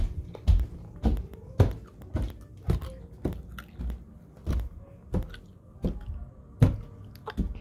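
Footsteps on a wooden floor, an even walking pace of about two steps a second.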